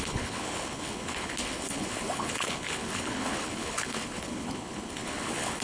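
Footsteps on dry leaves and twigs in brush: a handful of scattered sharp crackles at uneven intervals over a faint steady hiss.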